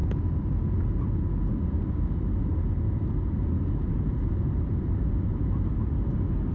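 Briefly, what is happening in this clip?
Cabin noise of an Airbus A321neo climbing after take-off, heard from a window seat over the wing: a steady low rumble of the jet engines and rushing air, with a faint steady whine above it.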